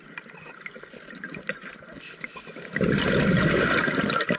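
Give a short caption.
Scuba diver breathing through a regulator underwater.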